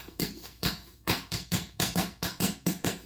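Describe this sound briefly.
Black tap shoes striking a small wooden tap board in a tap-dance routine.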